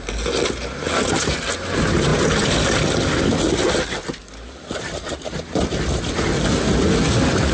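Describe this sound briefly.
Jeep crawling a rocky off-road trail: its engine pulls in surges under throttle while the tyres crunch and grind over rock.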